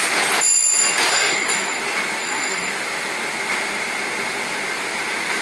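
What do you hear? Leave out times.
Restored PCC streetcar heard from on board: a steady hum of motors and steel wheels on rails.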